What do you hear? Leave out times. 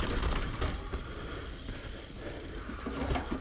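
Mountain bike descending a rough dirt trail: tyres rolling and crunching over dirt and rocks, with the frame and chain rattling and knocking over bumps, and a steady low rumble of wind on the helmet camera's microphone.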